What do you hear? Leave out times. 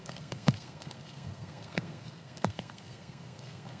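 Gloved hands tearing up a thick clump of moss from the forest floor, with soft rustling and a handful of sharp snaps and crackles.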